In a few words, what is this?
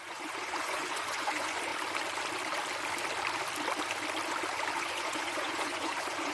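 stream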